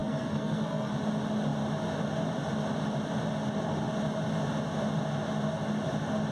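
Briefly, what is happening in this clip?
A passenger train running along the main line, heard from its front cab: steady rolling noise from the wheels on the rails, with a constant low hum and a higher hum.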